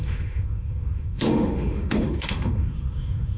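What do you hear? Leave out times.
Ratchet wrench working the head bolts of a Comet diaphragm pump.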